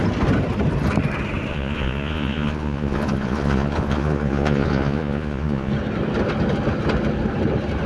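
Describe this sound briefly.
A car's engine hum and the rush of tyres and wind heard from inside the cabin while driving across desert sand in a sandstorm, steady throughout.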